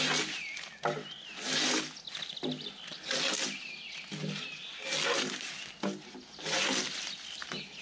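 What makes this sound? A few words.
drawknife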